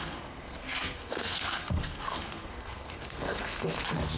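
Husk leaves being peeled and torn off a cooked ear of white-and-purple corn: several short, irregular bursts of crackly rustling and tearing.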